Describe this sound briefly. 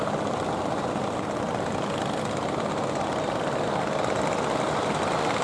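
Engines of several wooden fishing boats running steadily as they motor past, mixed with the wash of the sea.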